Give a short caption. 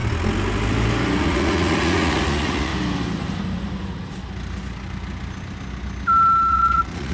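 Caterpillar backhoe loader's diesel engine running and revving up and down as the machine is driven about.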